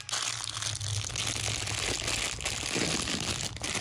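Wrapping and packaging being crumpled and rustled by hand while gifts are stuffed into a box: continuous crinkling, louder a little before three seconds in, ending with a sharp knock.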